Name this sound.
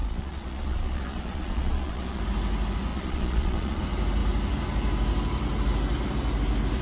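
truck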